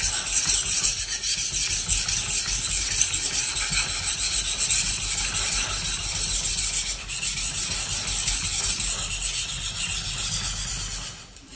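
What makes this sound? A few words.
knife sharpening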